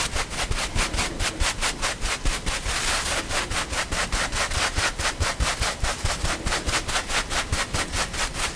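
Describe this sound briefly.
Two wide bristle paint brushes swept over the bare skin of a neck close to a microphone: soft bristle-on-skin rubbing in quick, even, repeated strokes.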